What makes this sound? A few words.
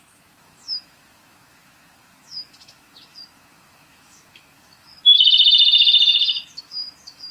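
Japanese robin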